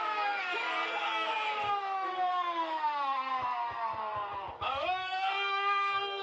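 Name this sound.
man's voice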